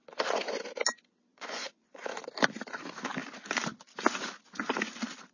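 A cardboard shipping box being opened by hand: packing tape ripped and cardboard flaps pulled back in two short bursts, then plastic air-pillow packing and plastic wrap crinkling as the contents are handled.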